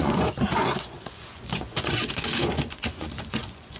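White PVC pipes and plastic elbow and tee fittings knocking and clicking as a pipe frame is handled and fitted together: a string of irregular sharp knocks.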